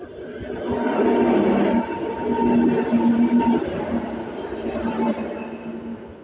Sound effects > Vehicles
city tram
tram, transportation, vehicle